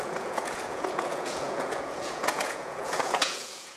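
Skateboard wheels rolling on smooth concrete, a steady rumble with a few sharp clicks, fading near the end as the board rolls away.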